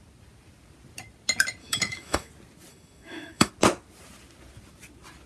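Small clinks and clicks of paint tools and a plastic Masterson Sta-Wet Handy Palette being handled, then two sharp knocks about three and a half seconds in, the second the loudest, as the palette's plastic lid is picked up to close the tray.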